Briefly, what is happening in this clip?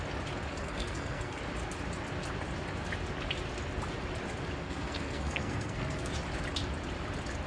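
Steady rain falling, with single drops ticking sharply now and then.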